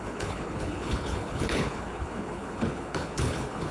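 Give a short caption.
Scattered clicks and light taps of a screwdriver and stiff wires against a plastic panel board and its miniature circuit breakers.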